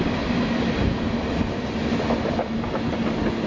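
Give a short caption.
Freight cars of a mixed manifest train rolling past close by: a steady noise of steel wheels running on the rails, with occasional clicks.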